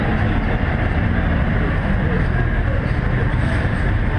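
Subaru Impreza's flat-four engine running at a steady speed on a rolling-road dyno, a loud, even drone mixed with the hum of the rollers.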